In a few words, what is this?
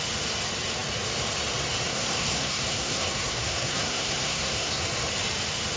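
sizzling steak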